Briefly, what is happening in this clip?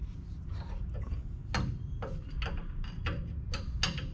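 Adjustable wrench clicking and clinking against the bolt and retainer of a truck's front brake caliper as it is tightened: irregular sharp metal clicks.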